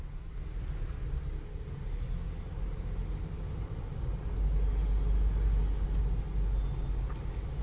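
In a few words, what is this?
vehicle rumble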